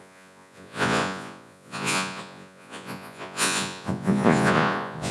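A door swinging shut, then a metal barrel bolt sliding home with sharp clicks, and a wooden bar set across the door: a series of separate knocks and clacks.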